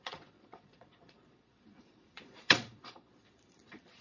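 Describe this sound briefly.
Irregular clicks and knocks of a RockShox Judy suspension fork being handled and clamped into a bike repair stand.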